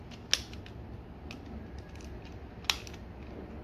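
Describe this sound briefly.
Plastic parts of a Transformers Masterpiece MP-26 Road Rage figure clicking and snapping as they are pressed back together into car mode: scattered small clicks with four sharper snaps.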